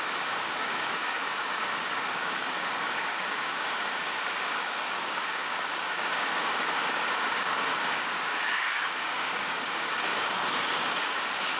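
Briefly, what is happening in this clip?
Steady road and wind noise of a moving car, mixed with the rolling of a freight train's hopper cars on the track alongside, swelling briefly several times.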